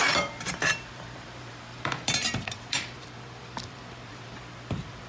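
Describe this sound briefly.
Kitchen knife knocking and scraping on a plastic cutting board while red bell pepper and zucchini are cut, with scattered short knocks.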